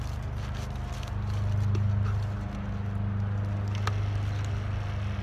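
A ShurFlo 4008 115 V diaphragm water pump running with a steady low hum and rapid pulsing, a little louder about one and a half seconds in. It is self-priming, pulling water up its PVC intake pipe before any water reaches the hose. A single click comes about four seconds in.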